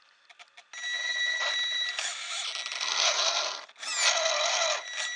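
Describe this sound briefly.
Electric drive motor and gears of a 1/18 scale Team Losi RC rock crawler whirring in repeated stop-and-start bursts as the throttle is worked, over a steady high-pitched whine.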